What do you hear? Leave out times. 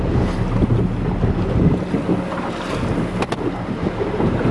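Small boat's motor running steadily, with water rushing past the hull and wind buffeting the microphone.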